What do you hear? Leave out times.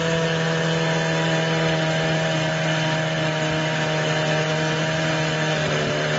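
Portable fire-pump engine running hard and pumping water out through the hoses to the spraying nozzles.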